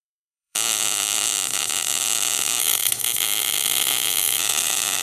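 Hand-held MIG (wire-feed) welding arc on a steel tube, a steady crackling hiss with a low hum, starting suddenly about a second in and breaking off briefly midway.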